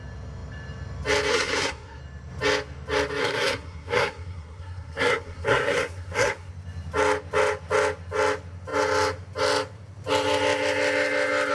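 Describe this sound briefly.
Passenger diesel locomotive horns blowing chords.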